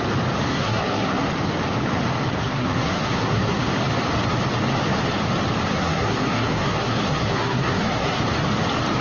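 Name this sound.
running water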